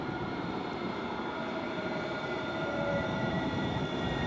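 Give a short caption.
Alstom Citadis tram approaching over the rails, growing louder as it nears, its electric drive whining in several thin tones that slide down in pitch.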